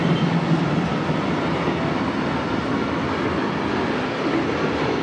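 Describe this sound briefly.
Freight train of tank wagons rolling past.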